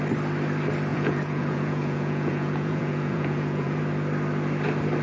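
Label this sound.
kittens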